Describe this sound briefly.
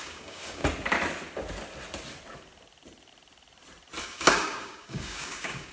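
Cardboard shipping box being handled and opened by hand: irregular knocks, thumps and scraping.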